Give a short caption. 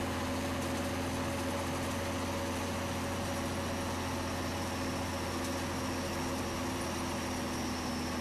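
1967 M35A2 army cargo truck's multifuel diesel engine running steadily under way, heard from inside the cab.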